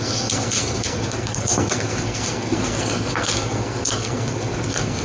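Close-miked eating sounds: scattered soft clicks and crunches of chewing crispy fried chicken skin, with light fork clicks, about a dozen in all.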